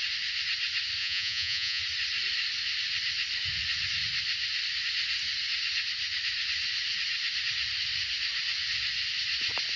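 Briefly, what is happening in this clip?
Steady, high-pitched chorus of night insects that runs on without a break, with a few soft low rumbles now and then.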